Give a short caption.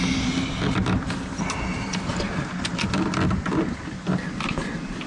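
Scattered light clicks and knocks from hands working at a car's interior trim, over a faint low steady hum.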